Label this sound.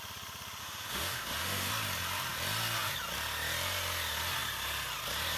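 dirt bike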